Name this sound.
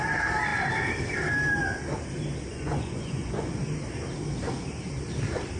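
rooster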